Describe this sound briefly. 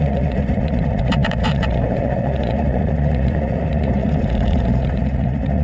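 Apollo Jet Star microlight trike's engine and propeller running at low power through a landing roll and taxi.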